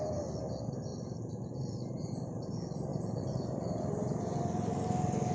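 Mitsubishi L300 pickup with a wolf-whistle ('serigala') exhaust driving past, its engine and exhaust a low steady running that grows a little louder near the end. Insects chirp high above it.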